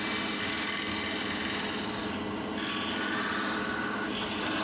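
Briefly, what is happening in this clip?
WoodRiver parting tool cutting into a small piece of spinning maple on a wood lathe, parting it off at a slight upward angle: a rasping cut that comes and goes in spells over the lathe's steady running. Later the cutting stops and only the lathe runs on, with one short rising squeak.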